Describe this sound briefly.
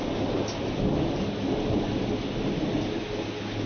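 Thunder.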